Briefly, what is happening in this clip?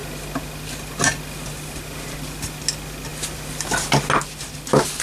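Small metal clicks and taps as the side cover screws of a Setra pump-up air rifle's receiver are undone with a small screwdriver and the cover is worked loose by hand.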